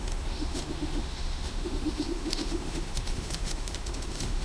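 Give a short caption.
Lambs grazing: grass being torn and chewed, heard as a scatter of crisp clicks and crunches.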